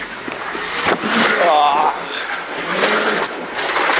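Rally car at speed on a wet gravel stage, heard from inside the cabin: steady engine and gravel road noise, with one sharp knock about a second in.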